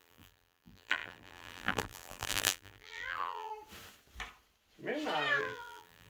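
Domestic cat meowing twice: a short meow, then a longer, louder yowl that falls in pitch. These are the complaining cries of a cat hiding from being caught. Before them comes a stretch of scuffling and rustling.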